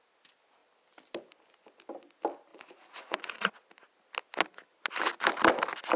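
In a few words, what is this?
rustling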